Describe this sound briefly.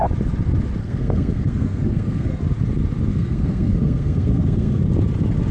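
A motor boat under way at sea: a steady low rumble of its engine mixed with the rush of water.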